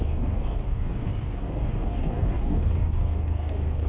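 Loud, steady low rumble from on board a vehicle driving along a road, with one short click near the end.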